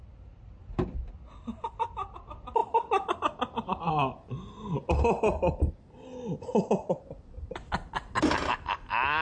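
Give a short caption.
Cordless drill with a hole saw cutting through the van's sheet-metal roof.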